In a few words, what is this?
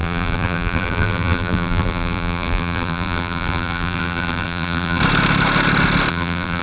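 bicycle engine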